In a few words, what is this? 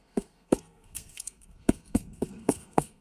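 exhaust pipe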